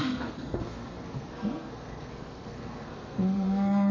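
A pencil being sharpened in a small tabletop sharpener, the grinding trailing off in the first half-second. Near the end comes a steady hummed tone from a woman's voice, about a second long.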